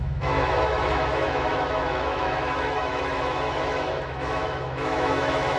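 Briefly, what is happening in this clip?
Diesel freight locomotive's air horn sounding a chord in four long blasts with short breaks between them, over the steady rumble of the diesel engines. The last blast is the loudest; after it stops, only the engine rumble is left, fading away.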